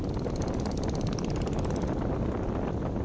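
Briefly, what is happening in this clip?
Steady wind buffeting the microphone, a loud low rumble.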